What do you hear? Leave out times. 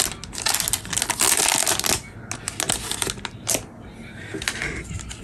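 Foil booster-pack wrapper being torn open and crinkled by hand.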